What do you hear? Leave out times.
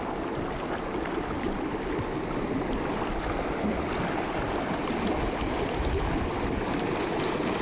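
Small sea waves lapping and washing against rocks along the shoreline, a steady splashing wash.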